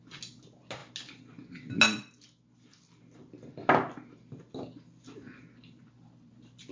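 Metal serving tongs clinking against a glass bowl and plates, with scattered clicks and clatter of tableware. The loudest clink rings briefly about two seconds in, and another knock comes about four seconds in.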